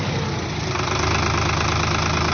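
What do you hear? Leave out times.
Sonalika DI-750 tractor's diesel engine running steadily while it works the hydraulic tipper that raises the trailer bed.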